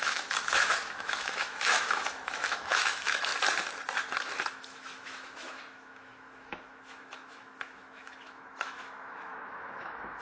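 A hockey card pack's wrapper crinkling and being torn open for about five seconds, followed by a few light clicks of cards being handled.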